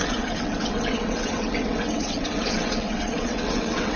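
Steady, faint room noise, an even hiss over a low hum, with light rustling as two plastic action figures are handled.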